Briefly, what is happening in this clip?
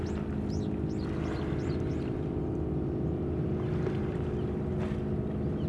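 Steady machinery hum of a naval destroyer, several low tones held unchanging.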